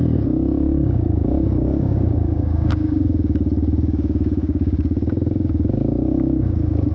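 Yamaha TT-R230's air-cooled four-stroke single-cylinder engine running under throttle on a muddy trail, its note shifting a few times as the throttle changes. A sharp click sounds about two and a half seconds in.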